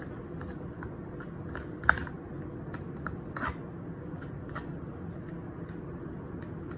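Metal spoon stirring yogurt in a plastic cup: light scrapes and clicks of the spoon against the cup, with one sharper click about two seconds in.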